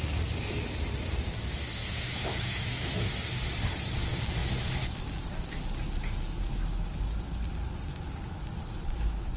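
Picanha fat cap sizzling as it sears on a grill grate over live coals, with rendered fat flaring up in the fire below. There is a brief thump right at the start.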